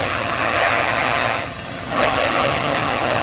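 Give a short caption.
SUV engine revving hard under load as the vehicle drives through deep mud, with a loud rushing noise of the tyres churning the ruts.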